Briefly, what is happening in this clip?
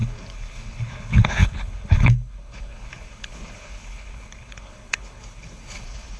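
Eight-oared racing shell being rowed: a steady rush of water and low wind rumble on the microphone.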